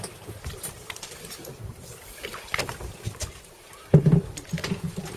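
Water slapping against the hull of a small fishing boat at sea, with scattered small knocks and clicks and a heavy thump about three and a half seconds in.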